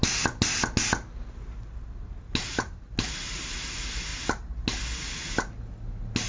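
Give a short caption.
Compressed air from a 65 psi air tester hissing through a reconditioned 5L40E automatic transmission shift solenoid in bursts as power to its coil is switched on and off: a quick run of short puffs.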